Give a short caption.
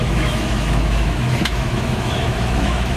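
Lowrider car's engine running at low speed with a steady low rumble while the car three-wheels on its hydraulic suspension.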